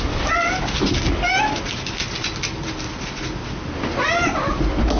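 Domestic cat meowing three times in short calls, two close together near the start and one more about four seconds in, with a few sharp knocks near the end.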